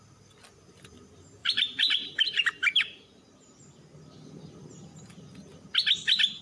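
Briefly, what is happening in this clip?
A bulbul calling in five loud bursts of rapid repeated notes.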